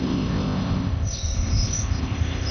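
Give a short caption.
Diesel garbage truck with an Autoreach automated side-loading arm running through a cart pickup.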